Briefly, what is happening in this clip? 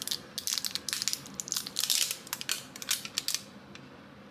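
Thin clear plastic dessert tray crackling and crinkling in the hand as a wooden fork prises a mochi out of it.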